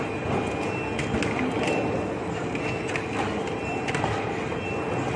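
Packaging line running: a friction feeder and belt conveyor give a steady hum, with a higher whine that comes and goes. Scattered sharp clicks mark the instruction leaflets being fed out into the phone boxes.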